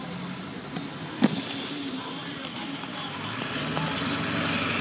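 Car engine and road noise, growing louder toward the end, with a sharp click about one and a half seconds in.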